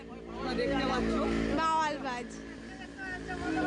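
An engine running close by, a steady low hum that swells about a second in and fades after two seconds, with people talking over it.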